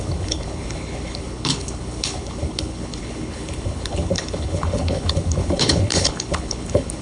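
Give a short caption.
A fork mixing spaghetti and tomato sauce in a disposable aluminium foil pan: soft wet squishing with scattered clicks and scrapes of the fork against the foil.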